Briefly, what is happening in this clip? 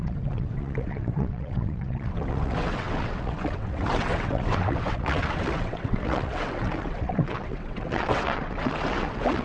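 Fast tidal river water rushing and splashing against the side of a moored wooden fishing boat, over a steady low rumble.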